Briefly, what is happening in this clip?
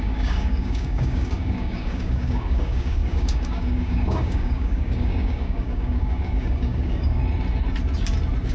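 Vintage Porsche race car's engine idling with a steady low rumble, heard from inside the cockpit.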